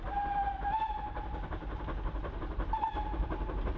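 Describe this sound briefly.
Steam locomotive 813, an 0-6-0 saddle tank, working a train of coaches and coming closer, its exhaust and running noise growing steadily louder.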